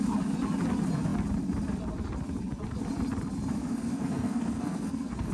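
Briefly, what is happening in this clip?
Passenger train running at speed, heard from inside a coach at the window: a steady, loud low rumble of wheels on rail mixed with rushing air.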